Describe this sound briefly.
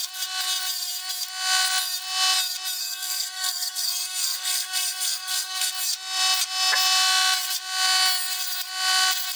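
DC 24V mini lathe motor running with a steady whine while a small chisel scrapes and cuts grooves into a spinning wooden blank, in uneven scraping strokes.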